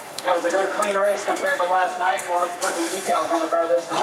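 Speech: a voice talking, in short phrases with brief pauses.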